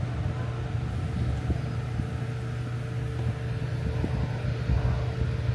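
Steady low machine hum with a faint steady whine above it, and uneven low buffeting on the microphone.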